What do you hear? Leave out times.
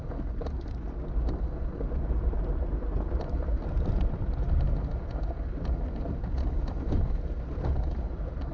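Jeep Gladiator driving slowly along a gravel dirt track: a steady low rumble of tyres and running gear, with frequent sharp ticks and clicks from gravel and rattles.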